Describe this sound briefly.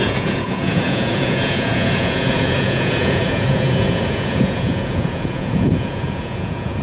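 Empty steel coal hopper cars rolling past close by, wheels rumbling on the rails with a steady squealing whine.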